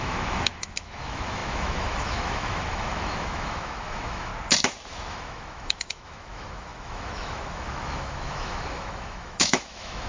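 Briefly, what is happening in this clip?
Remington Model 1875 single-action CO2 air revolver firing wadcutter pellets.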